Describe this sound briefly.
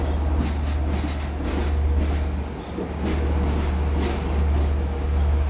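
Long Island Rail Road train of Kawasaki C3 bilevel coaches and EMD DE30AC diesel locomotives moving slowly, with wheels clacking over rail joints and a steady low rumble.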